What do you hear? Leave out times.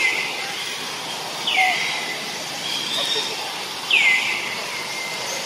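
A bird calling repeatedly, faint.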